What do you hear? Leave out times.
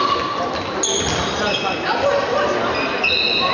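Indoor football match in a sports hall: the ball being kicked and bouncing on the hard floor, with players' and spectators' voices and calls echoing around the hall.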